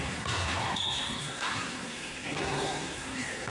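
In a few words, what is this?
basketball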